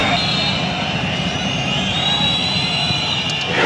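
Football stadium crowd making a steady din with whistling. Near the end the crowd suddenly bursts into a loud roar as a penalty goes in.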